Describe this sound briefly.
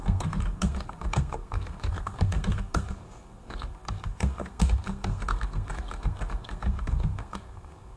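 Typing on a computer keyboard: quick runs of keystrokes.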